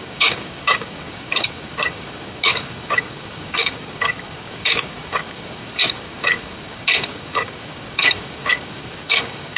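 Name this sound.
clock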